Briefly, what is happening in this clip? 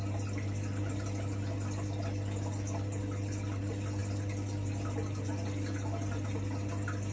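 Steady low hum with a faint watery hiss from a reef aquarium's running pumps and equipment.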